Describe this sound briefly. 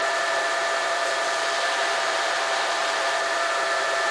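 Bench disc sander running steadily, a motor hum with several steady tones, while a small air pressure fitting held in pliers is sanded on the disc to smooth its cut-off end.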